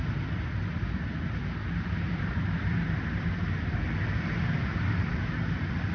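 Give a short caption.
Hurricane Irma's wind and driving rain: a steady rushing hiss, with a low rumble of wind buffeting the microphone.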